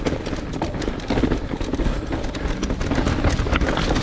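Santa Cruz Nomad full-suspension mountain bike riding fast over a rough, rocky trail: tyres crunching on dirt and rock with a constant clatter of rattles and knocks, and wind rumbling on the action-camera microphone.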